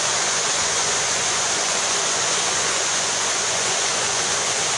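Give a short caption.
Artificial waterfall of many thin streams pouring off rock ledges into a swimming pool.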